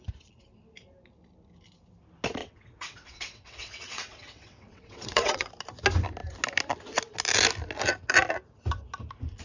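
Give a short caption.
Velcro on toy plastic fruit and vegetables ripping apart as a plastic toy knife cuts through the pieces on a plastic cutting board. Several spells of short crackly rips and plastic clacks come with quiet gaps between.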